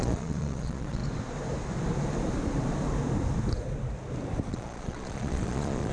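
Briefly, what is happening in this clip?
Fast canyon river rushing over rocks: a loud, steady whitewater rush heard close up, with the water buffeting the action camera's microphone and a few faint knocks.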